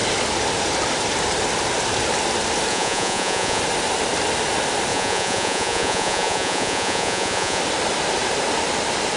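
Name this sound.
waterfall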